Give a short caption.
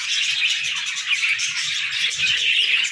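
A flock of budgerigars chattering, chirping and squawking without a break.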